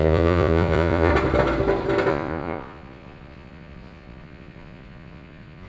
Fuxinggang, Taipei - Construction noise
Construction noise, Being filled and paved road, Binaural recordings, Sony PCM D50 + Soundman OKM II